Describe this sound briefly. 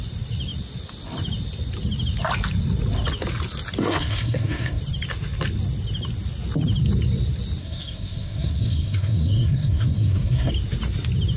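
Water splashing and sloshing, with scattered knocks and a low rumble from movement through the water.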